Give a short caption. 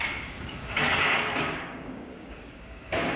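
Hydraulic roll-forming machine running as a sheet-metal standing seam panel feeds through its forming rollers.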